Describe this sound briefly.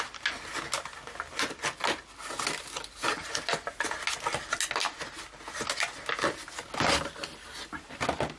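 Cardboard advent calendar being handled while a small gift is taken out of its compartment: an irregular run of sharp crackles, taps and clicks of cardboard and packaging.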